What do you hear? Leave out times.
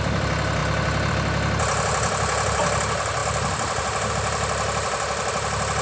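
Ditch Witch riding trencher's engine running steadily while the A420 backhoe's boom and bucket are worked on the hydraulics. The engine note deepens and eases several times as hydraulic load comes on and off, with a few short knocks.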